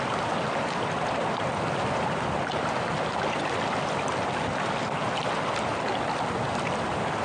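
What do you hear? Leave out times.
Steady wash of lake water lapping and gurgling at the shoreline, with small splashes and ticks scattered through it.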